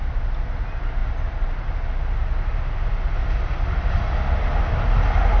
all the mornings of the ... - aug 12 2013 monday 6:48